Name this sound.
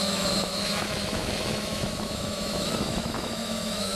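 multicopter drone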